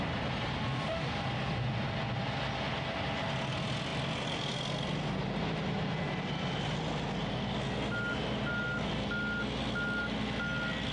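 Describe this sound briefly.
Diesel engines of a tracked bulldozer and a smooth-drum roller running steadily as they work the dirt.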